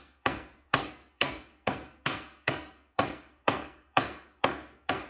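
Heavy metal hammer striking a wooden wedge, driving it into the sawn slot in the top of a hickory axe handle's tenon: about two steady blows a second, each with a short ring. The wedge is being driven home to spread the tenon and lock the axe head on, until the blows give a dull, dead tone.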